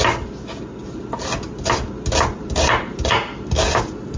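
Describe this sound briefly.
Kitchen knife chopping seasoning vegetables on a cutting board.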